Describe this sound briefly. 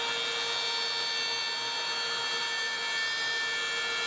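Parkside PRSA 20-Li A1 cordless rotary drywall cutter running steadily at about 30,000 rpm, its 1/8-inch bit routing a curved cut through plasterboard: a steady high whine with a dust-extraction vacuum drawing through the hose clamped to the tool.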